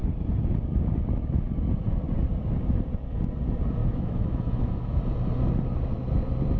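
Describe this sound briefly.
Motorcycle underway at road speed: a loud, steady wind rush on the microphone over the engine's even drone.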